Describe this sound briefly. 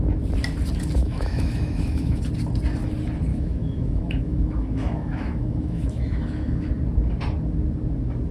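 Surgical scissors snipping the sutures of a neck drainage tube: scattered small clicks and snips over a steady low hum of room equipment.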